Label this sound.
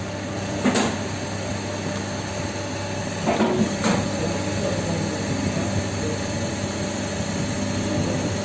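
machine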